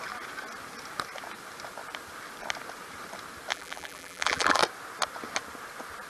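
Bicycle riding over paving and road, with a faint steady hiss and scattered small clicks and rattles. One louder rattle of about half a second comes about two-thirds of the way through.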